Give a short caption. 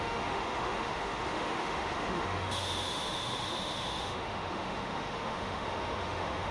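KiHa 183 series diesel limited express train rolling slowly into a station, diesel engines humming under steady wheel rumble.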